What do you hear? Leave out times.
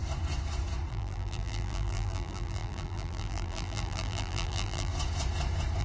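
WDG-3A diesel-electric locomotive's ALCO 16-cylinder engine working hard as it pulls a passenger train out of the station, its pulsing exhaust growing steadily louder as it approaches and passes.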